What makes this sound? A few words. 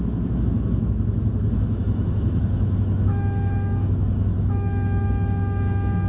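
train horn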